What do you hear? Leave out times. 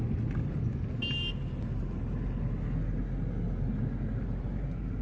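Steady road and engine rumble inside a moving car's cabin.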